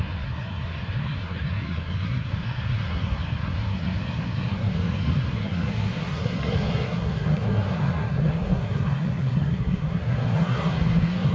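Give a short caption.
Jet airliner passing on its landing approach.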